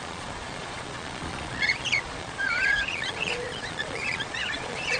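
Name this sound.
black swan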